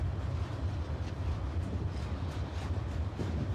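Freight train's log-laden wagons rolling across a bridge: a steady low rumble with a few faint clicks from the wheels.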